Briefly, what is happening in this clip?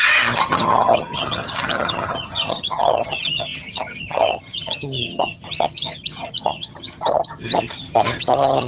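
Broody black hen clucking in a rapid run of short calls, with newly hatched chicks peeping.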